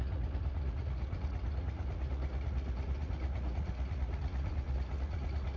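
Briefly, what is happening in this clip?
An engine on board a fishing boat running steadily at an even speed: a loud, low, unchanging drone.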